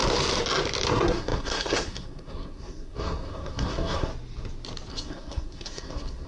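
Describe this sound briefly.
Cardboard and plastic packaging of a toy collection box being handled as its contents are taken out.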